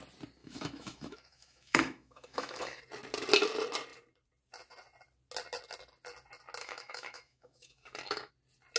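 Small metal bolts and hardware clinking and knocking together as they are handled, in irregular bursts.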